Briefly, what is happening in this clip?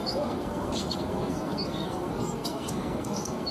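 Male Indian robin singing: short phrases of quick, high, sharply down-slurred chirping notes, given in three bursts.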